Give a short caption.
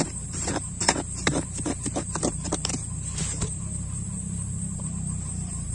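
Small hand pick chopping and scraping into hard, dry dirt.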